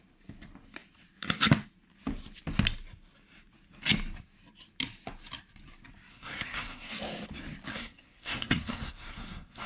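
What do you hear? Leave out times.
Cardboard box being opened and handled by hand: the lid and sides scraping and rustling, with several sharp knocks, as a fabric-covered hard carry case is drawn out of it.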